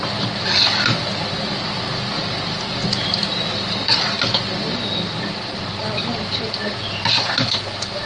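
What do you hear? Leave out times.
Metal ladle clinking and tapping against a glass jar and the rim of a stainless steel pot while thick strawberry jam is ladled into the jar.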